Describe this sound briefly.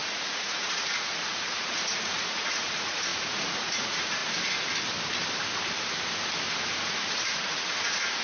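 Rain shower falling steadily, with frequent sharp drops striking close by.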